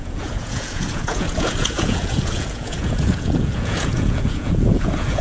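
Wind buffeting an action camera's microphone, with irregular rustling and small knocks from the camera moving.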